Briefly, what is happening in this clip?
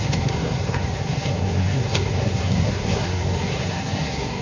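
Steady low mechanical hum, with a few light clicks as the coil pack and spark plug wire assembly is lifted off the engine.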